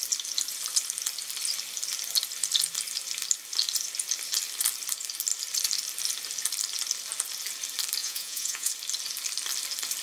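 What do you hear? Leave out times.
Thick beef steak sizzling in oil on an electric griddle: a steady, dense crackle of fine spits and pops.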